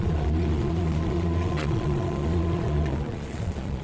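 Small boat's engine running under way, a steady low rumble with a steady hum over it that stops about three seconds in. A single sharp click about two seconds in.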